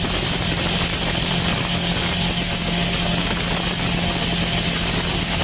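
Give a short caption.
Motorcycle engine running steadily while riding, with a constant hiss of wind and road noise.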